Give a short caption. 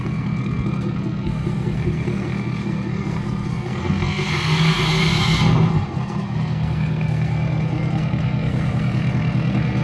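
A car engine idling steadily, with two loud bursts of rushing, hissing noise.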